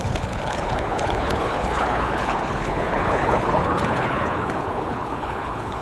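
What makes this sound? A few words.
street traffic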